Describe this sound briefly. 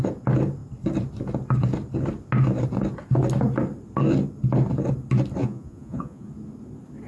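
A stone pestle (tejolote) mashing and stirring chile salsa in a volcanic-stone molcajete.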